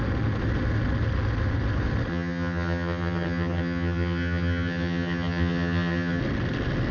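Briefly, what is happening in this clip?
Quarter-midget race cars' small clone engines running flat out at a steady pitch, heard from onboard the car.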